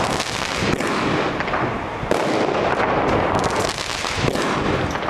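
Fireworks bursting overhead: a few sharp bangs, one every second or two, over continuous dense crackling.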